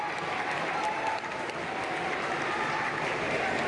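An audience applauding, with a few voices faintly heard under the clapping.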